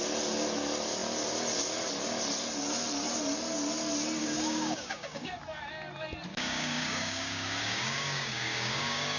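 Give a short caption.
Engine of a competition pulling vehicle running hard at high revs while it drags a weight sled.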